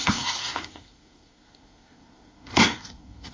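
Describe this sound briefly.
Handling noise from a Blu-ray combo pack: the cardboard slipcover rubbing and sliding against the plastic case, with scattered sharp clicks and knocks of the plastic case against a wooden floor.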